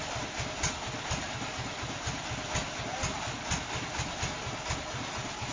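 An engine idling with a fast, even low chugging, and sharp ticks every half second or so.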